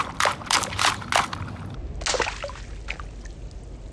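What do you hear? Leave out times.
Scissor blades snapping open and shut, a quick run of about six sharp clicks.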